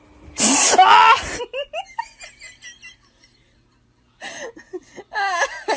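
A person laughing. A loud outburst comes about half a second in, followed by short laughs that die away, and after a pause another run of laughter starts near the end.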